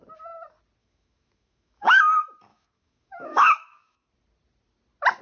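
Shih Tzu barking loudly in short single barks: two about a second and a half apart, then a third near the end. These are alert barks at something outside the window.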